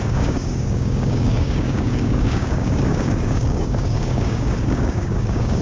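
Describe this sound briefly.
Motorcycle engine running steadily at cruising speed, mixed with heavy wind noise on the microphone, with no shifts or changes in pace.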